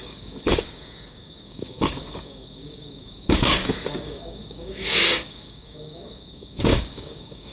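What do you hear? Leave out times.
Handling noise from a VHS tape in its cardboard sleeve being turned over in the hands: a few sharp clicks and knocks.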